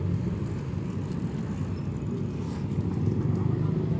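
A motor vehicle engine running steadily: a low, even rumble.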